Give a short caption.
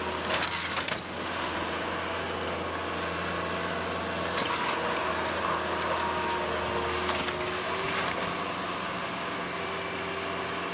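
Bobcat 753 skid-steer loader's diesel engine running as it tears down a wood-framed sheet-metal shed, with wood cracking and splintering and crushing debris over the engine.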